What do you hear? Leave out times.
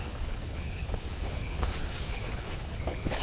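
Footsteps of a hiker walking down a grassy forest trail, irregular soft thuds.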